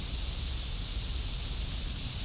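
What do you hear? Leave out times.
Steady high insect chorus, a continuous shrill hiss that does not change, over a low rumble, with a few faint ticks.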